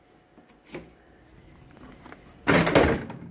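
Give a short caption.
Something knocked by accident against the terrarium setup.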